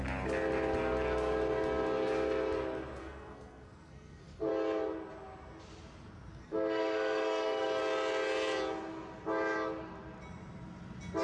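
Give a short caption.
CSX locomotive 415's Nathan K5LA five-chime air horn sounding a series of eight long and short blasts for the grade crossing, over the steady rumble of the approaching intermodal train.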